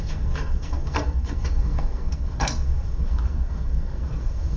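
Irregular small clicks and ticks of a hand tool turning a small screw out of a 3D printer's frame, over a steady low hum.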